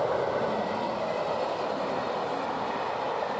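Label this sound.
freight train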